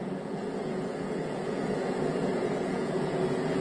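Steady rushing roar of strong wind, without gusts or breaks, growing somewhat louder toward the end.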